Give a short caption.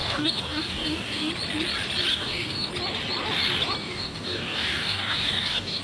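Many birds calling at once.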